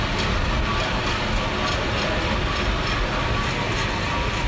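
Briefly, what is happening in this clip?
Vina Roaster drum coffee roaster running with a steady mechanical rushing noise as the green beans tumble in the drum, with scattered light ticks throughout.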